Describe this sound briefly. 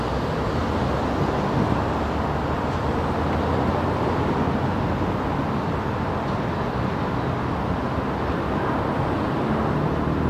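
Class 450 Desiro electric multiple unit approaching along the line, a steady rumble growing slowly louder with a faint motor whine over it.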